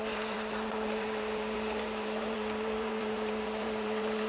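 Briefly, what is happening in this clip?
Steady mechanical hum with a hiss over it, with a few sharp clicks scattered through.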